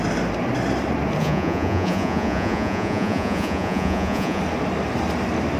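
Steady low hum and rumble, with a few faint clicks.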